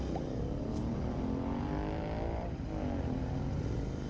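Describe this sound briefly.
Several Royal Enfield 650 parallel-twin motorcycle engines revving, their pitches rising and falling over one another above a steady rush of noise.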